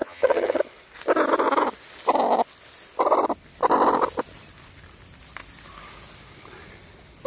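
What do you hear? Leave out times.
A broody hen growling on her nest.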